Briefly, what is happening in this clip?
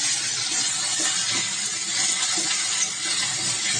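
Strips of bottle gourd sizzling in hot oil in a steel kadai, with a metal spatula scraping and knocking against the pan as they are stirred.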